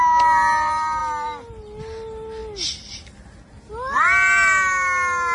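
Cat yowling in two long, drawn-out calls, the first sagging in pitch and the second starting about three and a half seconds in: a standoff between two cats at their food.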